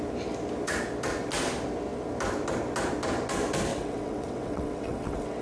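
A string of light taps and clicks, about a dozen, from hands pressing a chicken cutlet into breadcrumbs in a metal tart pan. The taps fall irregularly in the first four seconds, the loudest about one and a half seconds in, then stop.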